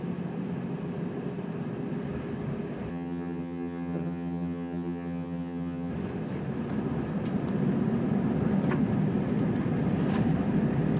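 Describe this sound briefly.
Cabin noise in a Thai AirAsia Airbus A320-216 landing.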